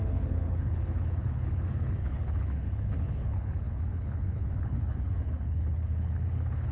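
Motorcycle running steadily at road speed: a constant low engine drone mixed with wind noise on the microphone.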